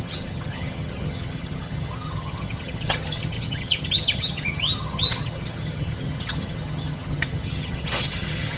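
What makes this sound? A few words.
insects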